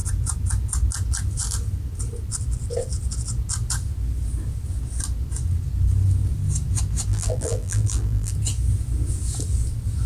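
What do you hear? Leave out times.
Fine-tooth metal comb scraping across a dry scalp in runs of quick short strokes with brief pauses, lifting dandruff flakes.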